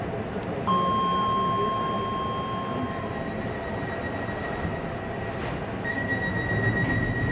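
Stationary DLR B07 stock train standing at a platform, heard from inside the carriage: a steady background rumble. About a second in, a loud, high, steady tone starts and lasts a couple of seconds. A higher steady tone then follows and gets louder near the end.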